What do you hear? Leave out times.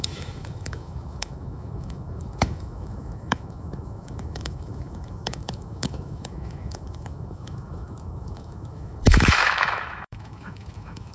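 Wood fire crackling.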